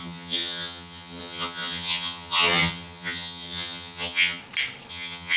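Small clicks and scrapes of a plastic rotary coax stripping tool being worked around RG59 cable, with a louder knock about two and a half seconds in and another near the end.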